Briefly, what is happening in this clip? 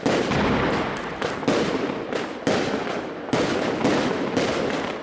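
Aerial fireworks going off in a continuous rapid string of bangs and crackles.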